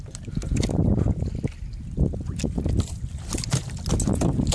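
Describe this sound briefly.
Wind and sea noise on a small outrigger boat: an uneven low rumble that swells and fades.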